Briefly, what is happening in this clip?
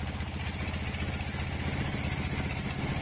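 Band sawmill running steadily, its blade cutting lengthwise through a large hardwood log over a low, even drone from the mill's drive.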